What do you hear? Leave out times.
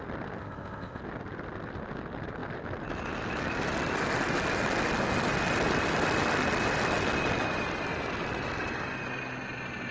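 Motor and propeller of a SIG Senior RC model airplane in flight, heard from the onboard camera under a steady rush of wind on the microphone.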